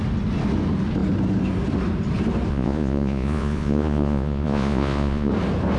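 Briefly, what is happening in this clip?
ATV engine running steadily under way.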